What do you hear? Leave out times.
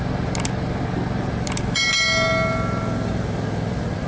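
Insects trilling in a fast, even pulse with a few short, falling bird chirps.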